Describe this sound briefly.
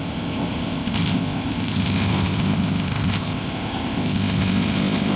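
4x4 SUV engine running steadily.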